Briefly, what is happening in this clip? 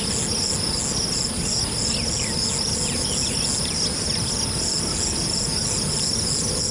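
Insects chirring steadily, a high, evenly pulsed trill.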